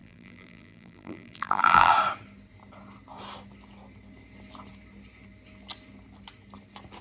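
A man lets out a loud breathy exhale about two seconds in, after a swig of beer, and a shorter breath a second or so later. Then comes open-mouthed chewing with small wet lip smacks.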